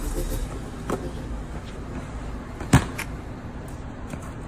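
A basketball thudding on an outdoor court a few times at uneven intervals, the loudest hit about three seconds in, over a steady background rumble.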